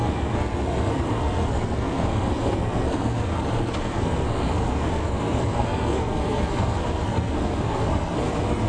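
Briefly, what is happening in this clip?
Steady rush of air and engine noise in the cockpit of a Boeing 727-200 on final approach.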